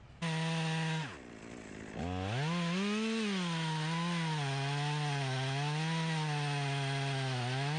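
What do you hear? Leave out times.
Chainsaw running hard in a pin oak limb, its engine pitch sagging and recovering as it cuts.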